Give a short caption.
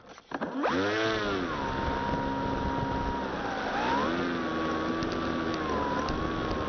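Brushless outrunner electric motor (NTM 4248, 650 kV) spinning an 11×8 propeller on an RC model plane.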